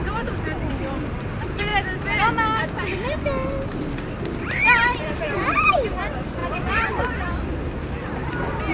Amsterdam, Nederlands - Tourists on the central square of Amsterdam
On the central square of Amsterdam, tourists giving rice to the pigeons, teenagers shouting everytime pigeons land on the hands.
Amsterdam, Netherlands, 28 March 2019